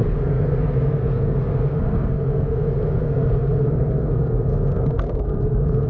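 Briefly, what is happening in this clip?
Steady low rumble of wind and road noise on the microphone of a camera carried along on a moving bicycle, with a constant hum beneath it.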